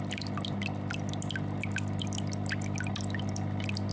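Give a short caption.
Aquarium air bubbler and vibrating fish-tank filter: a steady low hum from the filter with a constant stream of small bubble pops and drips on top.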